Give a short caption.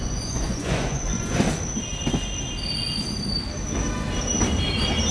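Indian Railways express passenger coach running on rails with a steady heavy rumble. High-pitched wheel squeal comes and goes, and there are loud metallic clanks from the wheels crossing points and rail joints as the train comes into a station.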